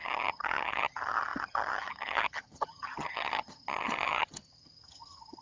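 Kingfisher nestlings calling in the nest: a quick run of short, harsh, buzzy calls that dies down near the end.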